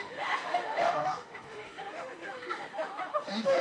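Several people talking over one another, with one louder call near the end.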